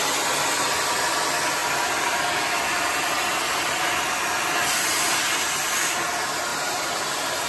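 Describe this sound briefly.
Shark vacuum cleaner running steadily, its motor and rushing air giving a continuous hiss as the nozzle sucks up dust and lint.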